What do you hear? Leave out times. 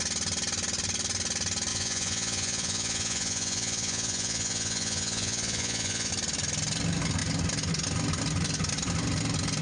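The Caterpillar diesel engine of a 1954 Chicago Pneumatic portable air compressor being started.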